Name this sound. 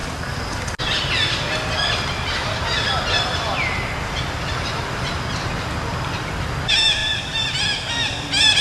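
animal calls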